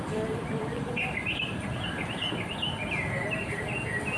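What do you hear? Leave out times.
A songbird singing.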